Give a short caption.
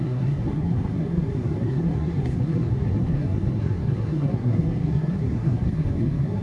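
Steady cabin noise inside a Boeing 787-9 on approach: its Rolls-Royce Trent 1000 turbofan engines and the airflow make a constant low rumble, with a faint steady tone above it.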